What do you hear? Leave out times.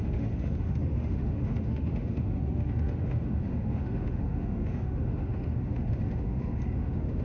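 Airbus A330-300 on its landing roll, heard from the cabin over the wing: a loud, steady rumble of engines and wheels on the runway.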